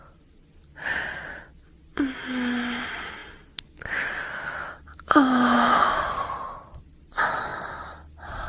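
A woman's breathy sighs and gasps, about seven in a row, each lasting around a second; a few start with a short voiced 'ah'.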